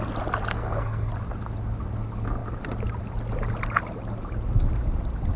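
A kayak moving on a river, with a few short splashes from the paddle about two and a half, three and a half and four and a half seconds in, over a steady low wind rumble on the microphone.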